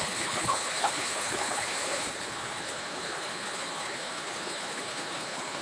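Monsoon waterfall cascading over rocks: a steady, even rush of water.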